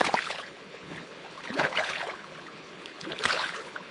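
Spawned-out chinook salmon splashing in shallow river water in three short bursts, about a second and a half apart, over the steady rush of the stream.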